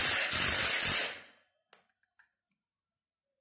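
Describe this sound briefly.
Cordless impact wrench on the gearbox bolts of a Yağmur 510 walking tractor: a string of short bursts.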